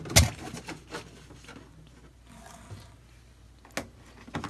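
Handling noise: a few sharp taps and knocks, the loudest just after the start and a cluster about four seconds in, over faint rustling as the plastic cup and the packing paper around it are handled.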